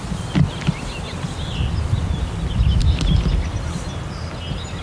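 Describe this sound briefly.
Outdoor garden ambience: scattered faint bird chirps over a low rumble on the microphone.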